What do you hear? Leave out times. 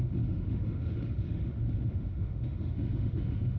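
Empty coal hopper cars of a freight train rolling past, a steady low rumble of steel wheels on rail with a few faint clicks.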